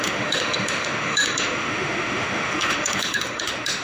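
Light clinks and taps of a small metal container as cashew paste is scraped and shaken out of it into a plastic bowl. The clicks are scattered and come in two clusters, a brief one about half a second in and a denser one from about three seconds on, some of them ringing briefly.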